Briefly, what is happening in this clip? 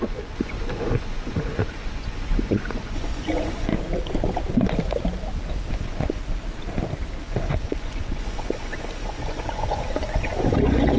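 Muffled underwater sound heard through a waterproof camera housing: low rumbling of moving water with scattered clicks and knocks.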